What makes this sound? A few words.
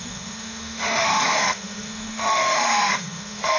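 rotary tool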